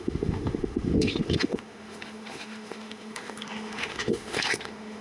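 Handling noise from a hand-held camera being turned round: a burst of rubbing bumps and knocks for the first second and a half or so, then a few faint clicks.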